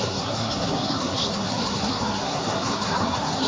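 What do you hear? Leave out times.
Swallows and house martins giving short high twittering chirps, in scattered clusters, over a steady background hum and hiss of distant traffic.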